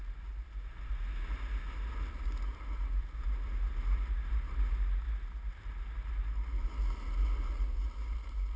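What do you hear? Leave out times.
Wind buffeting an action camera's microphone and a snowboard sliding over packed snow.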